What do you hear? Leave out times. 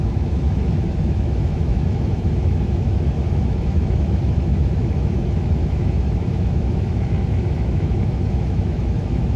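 Steady low road and engine rumble inside the cabin of a moving vehicle driving at steady speed.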